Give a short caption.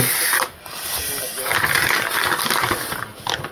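Paper rustling and crinkling in irregular bursts as a tissue-paper-wrapped package is pulled out of a mailing envelope.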